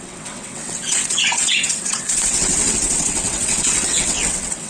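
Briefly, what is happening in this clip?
Small green-cheeked conures bathing in a shallow dish of water: repeated short bursts of splashing and wing flapping.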